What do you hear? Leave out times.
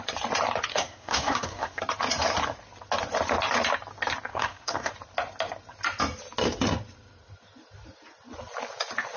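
Green-lipped mussel shells clattering against each other and the pot as they are stirred with a wooden spatula: quick irregular runs of hard clicks.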